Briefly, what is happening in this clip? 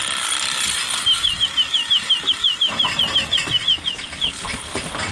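Electric animal clippers running with a steady high whine while cutting the hair of a cow's tail switch.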